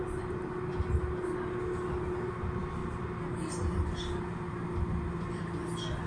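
Tram running at steady speed, heard from inside the car: a steady electric hum over a continuous rolling rumble from the wheels on the rails, with occasional low thumps.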